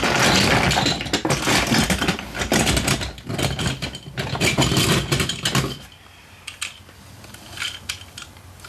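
Small plastic toys clattering and rattling in a cardboard box as a hand rummages through them. It is loud and dense for about six seconds, then settles to a few lighter clicks.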